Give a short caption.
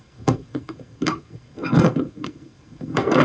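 Hands handling and opening toy packaging: a series of sharp clicks and short scrapes.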